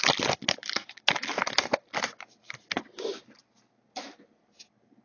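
Foil wrapper of a football trading-card pack crinkling and tearing as it is opened by hand: dense crackling for about the first two seconds, then scattered fainter crackles that thin out as the cards are pulled free.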